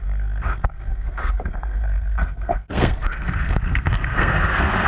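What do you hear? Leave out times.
Lake water sloshing and splashing around a camera housing on a crashed foam RC plane as it is pulled out of the shallows, with knocks from handling.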